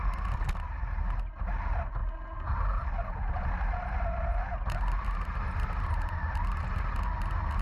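Radio-controlled Panther tank's electric drive motors and gearboxes whining, the pitch gliding up and down as it drives and turns, over a steady low rumble, with a short dip about one and a half seconds in.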